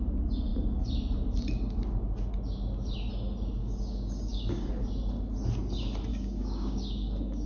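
A bird chirping over and over, faint: short falling chirps about twice a second. A light click near the end.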